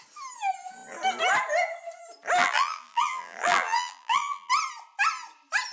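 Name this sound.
dog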